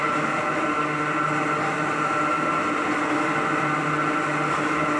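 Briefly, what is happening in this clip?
Hakone Tozan Railway Mo1-type train's nose-suspended traction motors and gears whining steadily as it runs, heard on board.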